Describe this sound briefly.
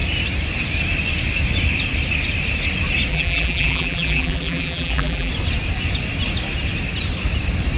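Dense, continuous twittering of many birds at once, over a steady low rumble.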